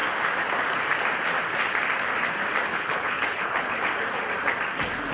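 Audience applauding: dense, steady clapping that starts to ease off near the end.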